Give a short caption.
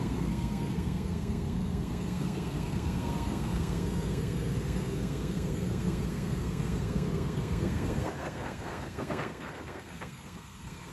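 York rooftop air-conditioning unit running steadily, a low mechanical rumble from its fans.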